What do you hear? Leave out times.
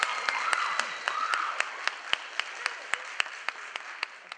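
Theatre audience applauding.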